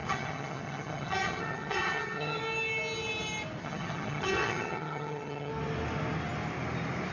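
A vehicle horn sounds in three blasts, a short one, then a long one of about two seconds, then a shorter one. Under it is the steady engine and road noise of a bus driving close past.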